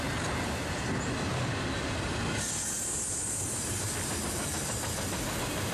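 Freight train of autorack cars rolling past: a loud, steady rumble and clatter of steel wheels on the rails, with a high hiss coming in about two and a half seconds in.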